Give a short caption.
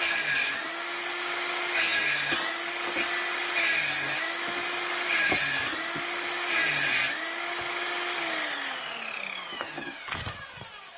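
Einhell TE-TS 36/210 cordless table saw running with a steady motor whine and making about a dozen short cuts through wood. Each cut pulls the motor pitch down briefly under load and adds a burst of cutting noise.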